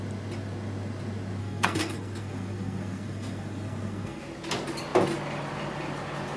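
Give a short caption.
Oven door opened, a baking tin slid onto the metal wire rack, and the door closed: a string of sharp metal clunks and knocks.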